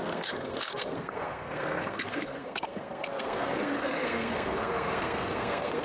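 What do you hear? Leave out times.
Sharp metal clicks and knocks, as of tools and a jack.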